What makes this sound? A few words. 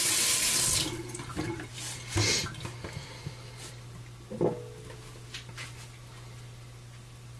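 water tap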